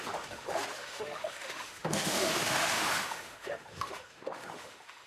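Hot-spring water splashing and trickling as it is scooped by hand into a plastic washbasin, with one loud pour lasting about a second in the middle.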